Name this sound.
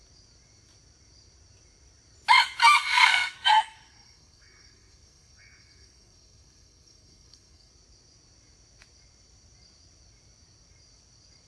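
junglefowl rooster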